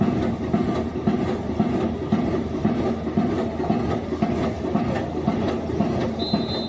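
Drums beating a steady rhythm, about two beats a second. A short, high referee's whistle sounds near the end, signalling the free kick.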